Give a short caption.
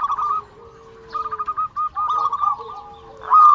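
Zebra dove (perkutut) singing.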